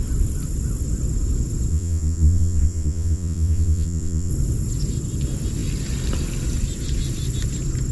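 Insects, crickets or cicadas, keep up a steady high-pitched drone over a constant low rumble, with a few faint ticks near the end.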